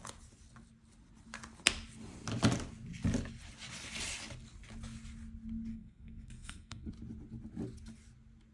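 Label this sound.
paper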